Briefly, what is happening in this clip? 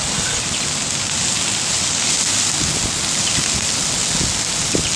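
Diced onion and bacon sizzling on a steel griddle plate over a campfire, a steady high hiss.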